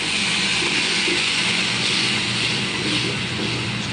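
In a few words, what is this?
sizzling gravy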